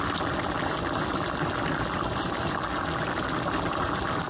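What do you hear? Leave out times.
A pot of ground chicken and mung bean soup boiling on the stove, bubbling steadily as it is stirred with a spatula.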